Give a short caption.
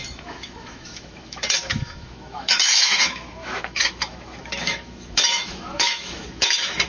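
Hammer blows on a steel plough-disc blank lying on a steel anvil.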